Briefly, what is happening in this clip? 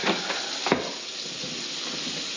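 Water running steadily into a kitchen sink and down its drain, a continuous hiss.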